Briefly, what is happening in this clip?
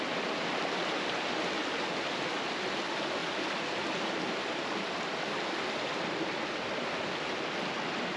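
Water rushing and splashing over rocks.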